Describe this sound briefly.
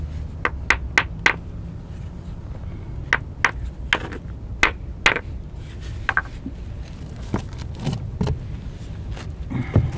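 Stone knapping.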